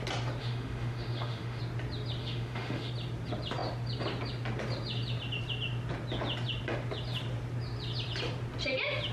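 Baby silkie chicks peeping in rapid runs of short, high, falling cheeps. Light knocks come from the cardboard carrier being handled against the wire cage.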